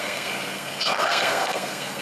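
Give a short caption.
Electric RC drift car's motor giving a couple of short whines.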